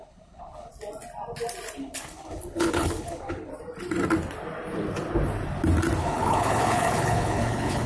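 A few light knocks and clicks from the plastic filter container being handled, the sharpest about six seconds in, followed by a steady soft rushing noise.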